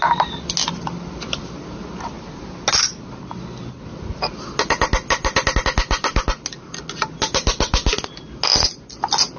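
Metal tools clicking and clinking against the cast-iron underside of an old Singer sewing machine as its parts are loosened. The middle holds two runs of rapid, even clicking, about ten a second, with sharper single clinks around them.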